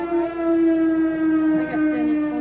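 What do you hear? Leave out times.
Outdoor warning siren sounding one long tone.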